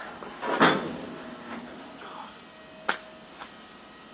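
A man doing burpee jumping jacks on concrete: a loud burst about a second in, then a few sharp slaps. A faint steady hum comes in partway through.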